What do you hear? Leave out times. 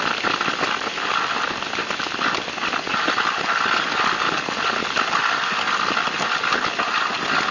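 Sped-up ride noise of a small motorised trolley on narrow-gauge track: a dense, fast rattle of wheels and engine.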